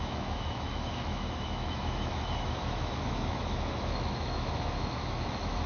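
Irish Rail InterCity Railcar diesel multiple unit running slowly into the platform: a steady low engine rumble, with a faint high whine for the first three seconds or so.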